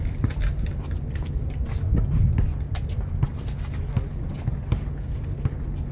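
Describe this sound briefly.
A basketball being dribbled on a hard court, with players' running and shuffling footsteps and scattered sharp knocks at irregular intervals.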